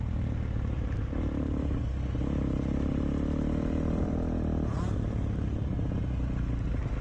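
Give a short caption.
KTM motocross bike engine being ridden hard, heard from a helmet-mounted camera.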